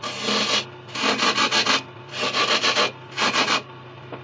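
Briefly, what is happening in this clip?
Wood lathe turning a pine table leg: the lathe motor hums steadily while a hand-held steel chisel scrapes and cuts the spinning wood.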